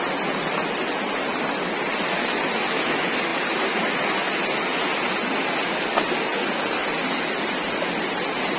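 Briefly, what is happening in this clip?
Shallow mountain river rushing steadily over rocks and stones, a continuous even roar of flowing water.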